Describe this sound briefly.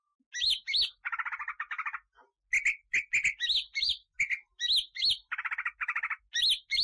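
Female cucak hijau (green leafbird) calling in rapid, near-continuous runs of short notes. Clear high chirps alternate with lower, scratchy, chattering notes, broken by brief pauses. This is the female's call used as a lure call.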